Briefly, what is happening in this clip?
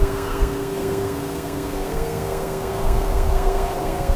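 A distant engine drones steadily.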